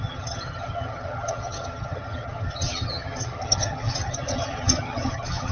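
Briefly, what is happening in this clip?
Peregrine falcon shuffling on the gravel of her nest scrape as she settles onto her eggs.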